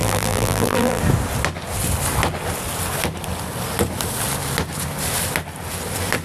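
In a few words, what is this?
honey bees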